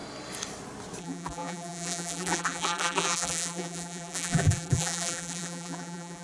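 Painting supplies being handled on a worktable: a run of light clinks and rattles, then two dull knocks about four seconds in, the loudest part.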